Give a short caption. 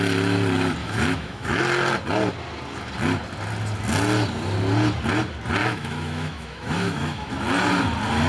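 LumberJack monster truck's engine revving hard again and again.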